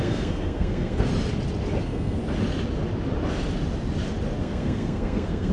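Passenger coaches of an arriving train rolling slowly past, with a steady rumble and an uneven clack of wheels over the rail joints every half second to a second.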